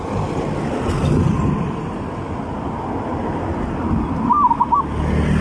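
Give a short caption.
Zebra dove cooing.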